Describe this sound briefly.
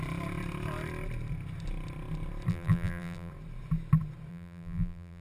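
A quad-bike engine idling with a steady low rumble.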